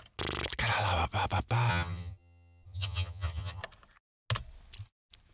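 Computer keyboard and mouse being worked, picked up by the studio microphone: a dense run of key clatter for about two seconds, followed by scattered clicks and a few short bursts of keystrokes.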